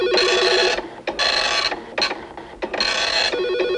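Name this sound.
telephone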